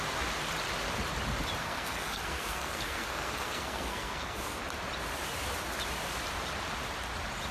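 Steady, faint rush of flowing river water, with a few small clicks.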